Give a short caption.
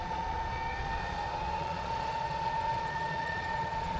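Air seeder rig working through the field: a steady high-pitched whine, typical of an air cart's fan, over the rumble of the machine.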